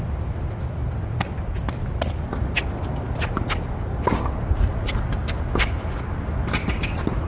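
Tennis rally on a hard court. The loudest sound is one sharp crack of a racket hitting the ball about four seconds in, set among quick footsteps and shoe scuffs on the court and fainter clicks of other hits and bounces.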